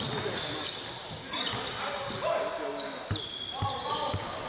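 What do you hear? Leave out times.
Basketball dribbled and bounced on a hardwood gym floor in a pickup game, with short sharp knocks throughout and high sneaker squeaks, over players' shouts echoing in the large hall.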